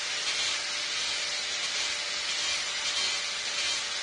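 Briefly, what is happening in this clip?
Angle grinder with an abrasive disc grinding and shaping a hardwood knife-handle block, the disc rasping on the wood over a steady motor whine.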